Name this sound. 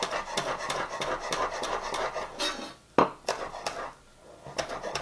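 knife chopping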